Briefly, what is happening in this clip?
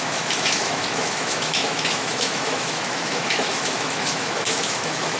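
Steady rain falling, an even hiss with the sharp ticks of single drops striking scattered through it.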